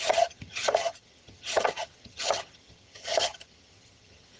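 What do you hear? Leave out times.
Kitchen knife chopping fruit on a wooden cutting board.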